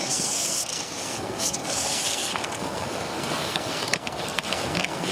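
Steady outdoor wind and river-water noise, its hiss swelling and fading every second or so, with a single brief click about four seconds in.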